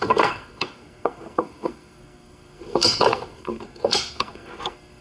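Hand tools clicking and clattering against the cast-iron case of a Ford Toploader 4-speed transmission. The sound comes in several short bunches, with a quiet pause in the middle.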